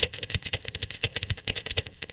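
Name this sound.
typing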